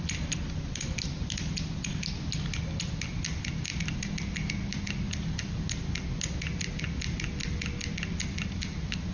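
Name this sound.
injection pump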